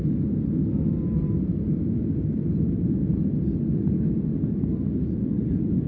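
Boeing 737-300's CFM56-3 turbofan engines at takeoff thrust, heard inside the passenger cabin as a steady, loud, deep noise as the aircraft lifts off the runway and climbs.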